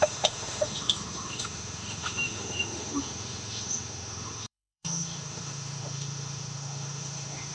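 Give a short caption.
Water dripping and trickling off a raised lift net back into the river, many small drips.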